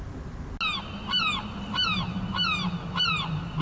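A low rumble that cuts off suddenly about a second in, followed by a bird calling in a rapid series of short falling calls, about three a second, over a steady low hum.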